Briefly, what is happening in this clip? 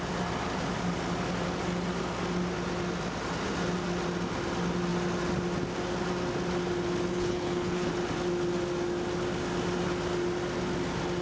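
Forage harvester and tractor engines running steadily under load while maize is chopped and blown into the trailer.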